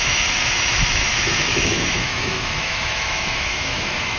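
Electric horse clippers running with a steady buzz while clipping around a horse's face; the thin high whine in it fades a little past halfway.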